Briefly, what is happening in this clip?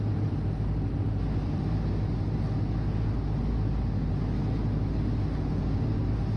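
Lobster boat engine running steadily.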